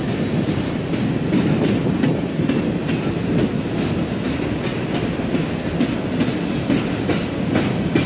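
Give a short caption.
Empty steel coal hoppers of a CSX freight train rolling past: a steady rumble of steel wheels on rail, with a continuous clickety-clack of wheels over rail joints.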